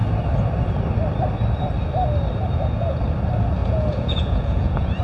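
Wind rumbling on the microphone, with birds calling in the background: a run of short, wavering low calls, and a rising call near the end.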